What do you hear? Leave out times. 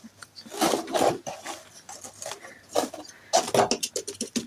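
Hand pressing and brushing loose potting soil in and around a small plant pot on a plastic tray: faint, scattered crunching and rustling.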